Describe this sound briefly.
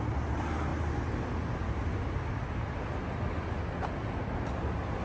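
Urban street ambience: a steady low rumble of road traffic.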